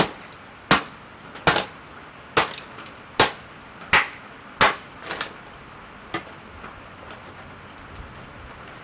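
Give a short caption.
A plastic Lasko box fan being smashed with a metal pole: plastic cracking and breaking in clusters of blows.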